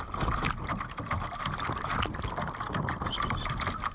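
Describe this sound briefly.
Water rushing and splashing along the hull and over the deck of an RC Laser model sailing yacht heeled hard, with wind buffeting the microphone.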